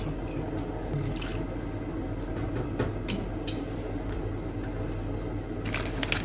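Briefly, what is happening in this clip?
Kitchen water sounds: konnyaku and its packing liquid pouring from the cut bag into a metal strainer in a stainless-steel sink, with a few knocks.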